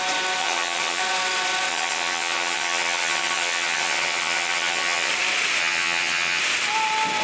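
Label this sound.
rainstick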